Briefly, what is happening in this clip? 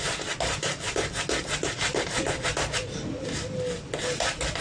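Shaving brush lathering shaving soap onto a bearded face: faint, quick brushing and swishing of the bristles through the lather.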